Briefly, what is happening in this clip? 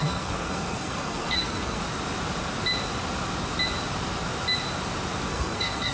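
Chiwawa CAF-606 air fryer's control panel beeping, one short high beep for each button press as the temperature and cooking time are set.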